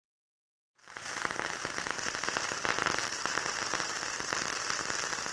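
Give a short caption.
Flux-core wire-feed welding arc crackling and sizzling steadily.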